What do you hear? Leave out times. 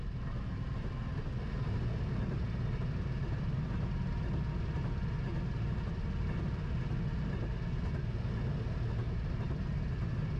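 A railroad speeder (rail motorcar) runs steadily along the track: its small engine and its wheels on the rails make an even drone.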